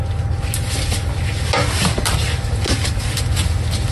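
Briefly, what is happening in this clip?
A folding hex-key tool working the small Allen screw of a wire-retaining clip on a scooter's swing arm: light metal scraping and a few sharp clicks.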